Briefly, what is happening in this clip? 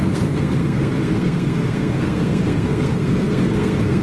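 Boeing 767-300 cabin noise in flight: the steady low drone of the turbofan engines and rushing air, heard from a window seat beside the engine, with a steady low hum underneath.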